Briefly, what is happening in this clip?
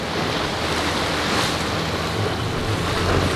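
Rough inlet waves and surf with wind buffeting the microphone, and a small cabin boat's outboard motor running as it crosses the chop.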